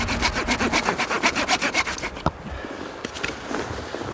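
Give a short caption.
Wood being cut with a hand saw.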